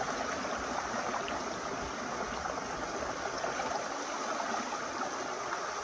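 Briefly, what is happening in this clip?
Small river stream spilling over a rock cascade into a pool: a steady rush of running water.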